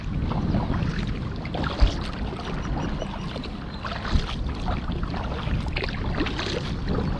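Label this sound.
kayak paddle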